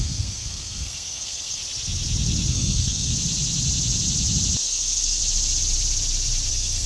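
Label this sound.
cicada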